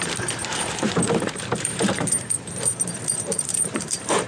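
Light metallic jingling and scattered small knocks and rustles as a person climbs into and settles in a plastic sit-in kayak on grass, with a sharper knock about a second in and another near the end.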